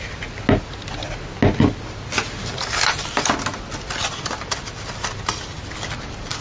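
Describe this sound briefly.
Paper rustling and crinkling as folded paper star pieces are handled, glued and pressed together.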